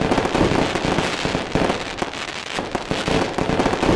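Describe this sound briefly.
Fireworks going off in a continuous barrage of many overlapping bangs and crackles, swelling and easing slightly in loudness without a break.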